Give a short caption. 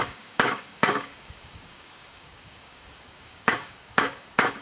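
About a dozen sharp knocks of a wooden block driving a replacement ball bearing down onto an air conditioner fan motor's shaft. They come in groups.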